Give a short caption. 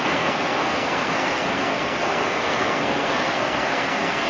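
Shiramizu Falls' plunging water heard as a steady, even rushing.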